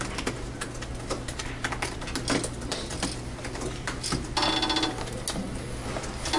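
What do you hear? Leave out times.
Typing on a laptop keyboard: quick, irregular key clicks going on throughout, over a steady low hum.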